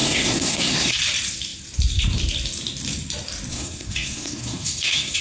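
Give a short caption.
Water from a garden hose spraying against a metal room heater, a steady rushing hiss.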